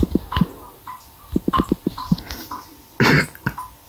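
Quick taps of typing on a phone's touchscreen keyboard, in two short runs, then a single cough a little after three seconds in, the loudest sound here.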